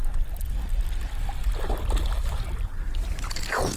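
Low wind rumble and water against the side of a small fishing boat while a hooked speckled trout is being reeled in, with one short, sharper sound near the end.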